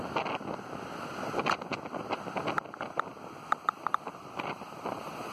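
Heavy storm surf crashing and churning against a rocky headland, under loud wind buffeting the microphone. Several short, sharp crackles cut through, a cluster of them about four seconds in.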